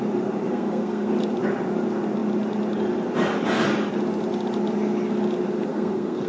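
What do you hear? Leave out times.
Steady low machine hum of a small room.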